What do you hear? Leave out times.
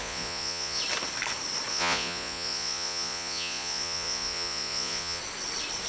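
A steady high-pitched insect chorus, with a few sharp knocks of a large knife striking the wooden log under a boar carcass.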